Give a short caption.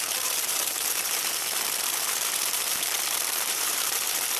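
Top Fuel dragster engines, including the Orange Crate's supercharged nitromethane engine, idling loud and steady with no revving.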